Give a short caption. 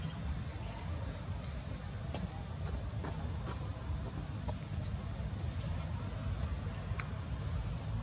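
Steady high-pitched drone of insects, with a low steady rumble underneath.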